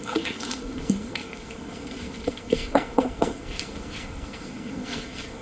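Water sloshing and dripping as hands work in the shallows at a lake's edge. About halfway through come three quick, sharp clicks in a row, the loudest sounds here.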